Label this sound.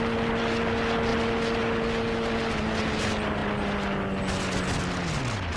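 motorcycle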